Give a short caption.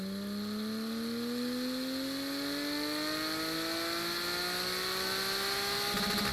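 Porsche 718 GT4's 4.0-litre naturally aspirated flat-six making a full-throttle pull on a chassis dyno through the stock exhaust, its valves held fully open.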